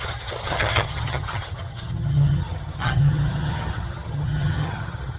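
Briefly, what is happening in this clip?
The four-cylinder engine of a 2000 Dodge Neon plow car revs repeatedly in short bursts as it pushes a homebuilt plow blade through wet, heavy snow.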